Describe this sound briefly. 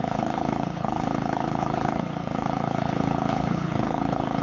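Small engine of a compact tracked mini excavator running steadily, its note dipping and recovering again and again as the boom, bucket and tracks are worked.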